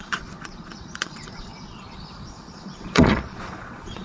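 A few faint clicks, then one sharp thump about three seconds in, the loudest sound here.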